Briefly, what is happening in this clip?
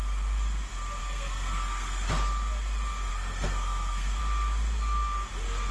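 A vehicle's backup alarm beeping in a steady repeating pattern over a low, steady engine rumble, with a couple of short metallic knocks.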